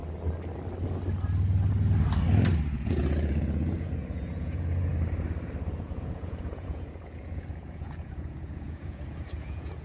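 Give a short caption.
A motor vehicle drives past close by.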